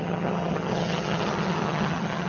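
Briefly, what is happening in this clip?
A motor vehicle passing by.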